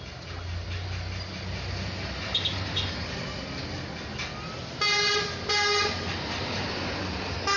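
A passing bus sounds its horn three times: two short blasts close together, then a third about two seconds later, each held on one steady pitch. The low rumble of engines and traffic runs underneath.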